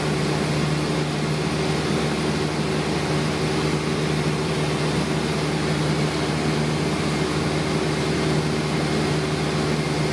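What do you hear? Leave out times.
Cessna 172 Skyhawk II's four-cylinder Lycoming O-320 engine and propeller running steadily in flight, heard inside the cockpit: an even hum with a rushing hiss over it.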